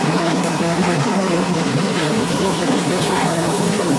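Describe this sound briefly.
An R142 subway car running at speed, heard from inside the car: a steady rumble with scattered sharp clicks from the wheels on the track.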